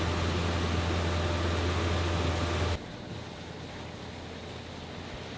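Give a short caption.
Boat engine running with a steady low drone, with wind and water rushing around it.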